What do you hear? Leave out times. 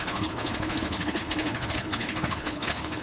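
Briggs & Stratton overhead-valve garden-tractor engine running unevenly.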